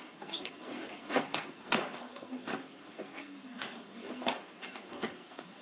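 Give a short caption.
Scattered light clicks and taps of wires and parts being handled on a workbench.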